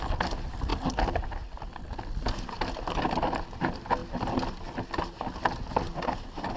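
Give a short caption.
Mountain bike rattling down a rocky trail: tyres crunching over loose stones and the bike clattering with each jolt, over a steady low wind rumble on the microphone.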